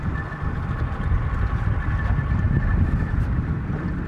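A small boat's motor running steadily, with wind rumbling on the microphone.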